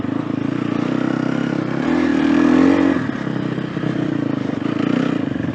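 Sherco enduro motorcycle engine running while being ridden at low speed. The revs rise for about a second, around two seconds in, then ease back and hold steady.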